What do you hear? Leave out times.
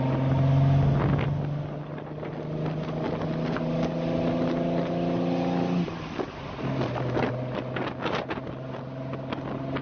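Lancia Aurelia B24S's 2.5-litre V6 pulling the car through the gears.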